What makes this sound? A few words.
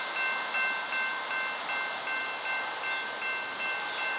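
crossing bell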